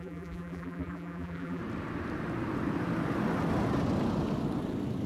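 A passing vehicle: a rushing noise that swells to a peak about four seconds in and then fades.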